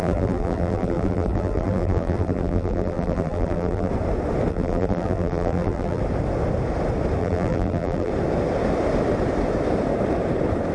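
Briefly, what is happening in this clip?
Steady rush of wind and road noise from a Honda CB500X motorcycle on the move, with its engine running underneath.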